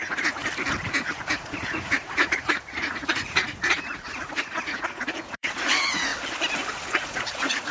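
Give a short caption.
Mallard ducks calling.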